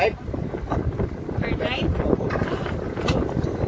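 Wind buffeting the microphone aboard a small open boat, an uneven low rumble throughout, with brief snatches of voices about two seconds in.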